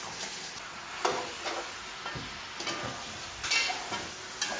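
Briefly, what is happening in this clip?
Spices and curry leaves sizzling in hot oil in a cooking pot, stirred now and then.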